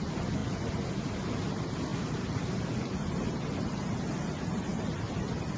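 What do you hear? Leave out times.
Muddy floodwater rushing steadily over rocks in a swollen stream: a dense, unbroken roar of churning water.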